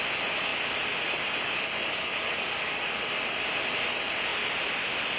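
Steady, even hiss with no distinct events: the background noise of the recording, with nothing else sounding.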